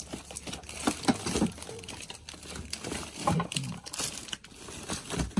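Plastic bags of frozen food rustling and crinkling as packages are shifted about in a freezer drawer, with scattered light knocks.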